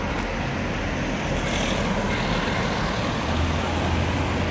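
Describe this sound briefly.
Road traffic: cars driving past on a city street.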